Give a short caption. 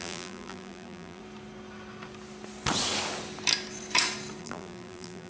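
Handling noise from wiring capacitors and twisting wire strands by hand on a table: scattered small clicks and short rustling swishes, over a steady low hum.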